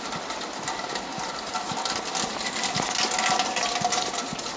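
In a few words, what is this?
car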